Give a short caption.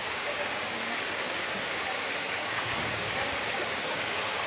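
Small waterfall cascading over rock slabs: a steady rush of falling water.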